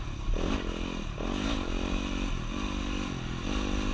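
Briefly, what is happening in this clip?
Off-road motorcycle engine revving up and down over and over as the bike is ridden hard along a dirt trail.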